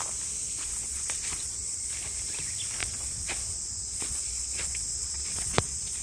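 Steady high-pitched chorus of insects, with scattered small clicks and rustles of footsteps and handling. A single sharp click near the end is the loudest sound.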